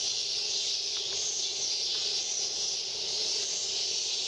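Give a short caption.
Steady hiss of steam from a misting humidifier used to keep a swiftlet house damp.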